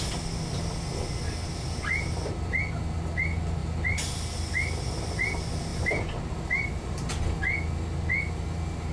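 A stopped Randen tram's steady low hum. Brief hisses come near the start and again about three and a half seconds in. In the middle, a run of about ten short, evenly spaced chirps sounds at roughly one and a half a second.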